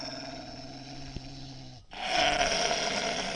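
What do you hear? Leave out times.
A Gaddi dog (Himalayan sheepdog) growling and snarling in repeated rough bouts, a warning of aggression.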